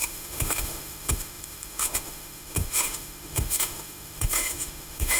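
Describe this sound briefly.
A hand digging tool chopping repeatedly into soil and roots around the base of a wild hải châu (Sageretia) clump, digging it out for bonsai.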